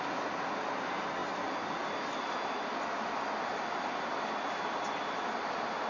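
Steady cabin noise of an Airbus A330 airliner in flight: an even, unbroken rush of airflow and engine noise heard from inside the passenger cabin.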